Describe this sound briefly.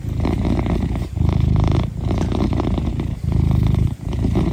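Long-haired domestic cat purring while its head is stroked.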